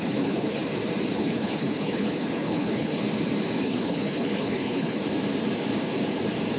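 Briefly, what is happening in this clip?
Steady in-flight cabin noise inside a Boeing 737: jet engine drone and rushing airflow.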